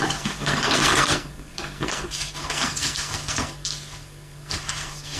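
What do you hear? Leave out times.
Newspaper sheets rustling and crinkling as they are handled and pulled apart, in irregular bursts.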